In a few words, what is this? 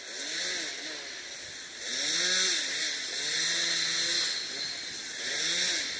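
chainsaw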